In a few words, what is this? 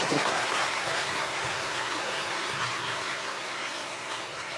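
applause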